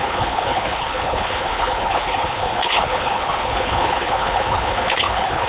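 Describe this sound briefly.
Steady chorus of crickets or similar insects: an even, unbroken high trill over a lower steady hum.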